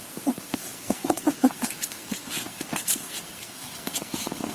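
Rough collie puppies about 25 days old play-wrestling: faint scuffling and clicking, with a few small squeaks and grunts about half a second in. The clicking grows busier near the end.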